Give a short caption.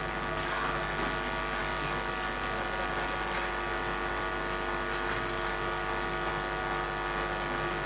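Steady, faint electrical mains hum and buzz, made of several unchanging tones, with a few faint short sounds now and then.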